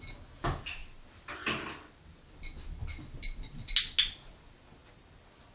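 Scattered light clicks and clinks as a dog's paws and nails tap and shift on the overturned dog bowl it is pivoting on, with a close pair of sharper clicks about three and a half seconds in.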